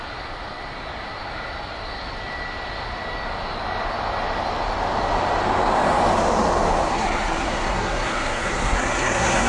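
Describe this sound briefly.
Airbus A300-600 freighter's two Pratt & Whitney PW4158 turbofans at takeoff power on the takeoff roll: a steady roar with a thin high whine.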